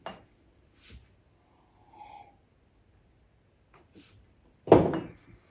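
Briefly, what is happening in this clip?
Handling noise from someone moving about at a desk: a series of scattered knocks and thumps.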